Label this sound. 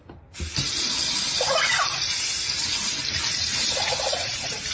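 water tap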